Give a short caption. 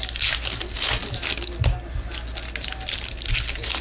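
A foil trading-card pack wrapper crinkling and cards being flicked through and laid onto stacks on a table: irregular crackling and light taps, with a few sharper snaps.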